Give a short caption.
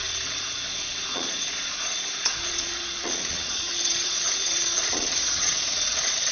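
Anex electric hand mixer running steadily, its beaters whirring through creamed butter and icing sugar as eggs are beaten in one at a time. Occasional light knocks sound throughout.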